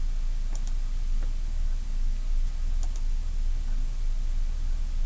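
Steady low electrical hum from the recording microphone, with a few faint mouse clicks as windows are closed on the computer.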